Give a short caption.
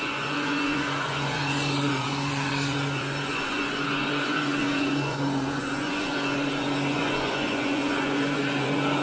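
Commercial upright vacuum cleaner running on carpet: a steady motor hum with a rushing of air, wavering briefly a few times as it is pushed across the pile.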